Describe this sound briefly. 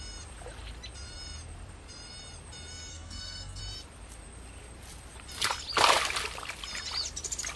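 Small birds chirping in quick, repeated high phrases, with several short bursts of splashing as a freshly caught rohu is put into a mesh net bag held in the water.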